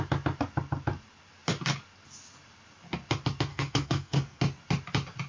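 Clear acrylic stamp block and ink pad tapped together in quick runs of light knocks to ink a rubber stamp: about a dozen quick taps, two more about one and a half seconds in, then another run of about ten.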